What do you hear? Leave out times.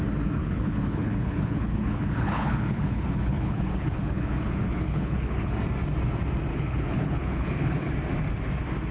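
Steady road and tyre rumble of a moving car, heard from inside the cabin at highway speed.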